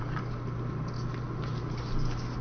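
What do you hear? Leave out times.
Trading cards handled in gloved hands: a few brief scratchy rustles and slides of card stock, over a steady low electrical hum.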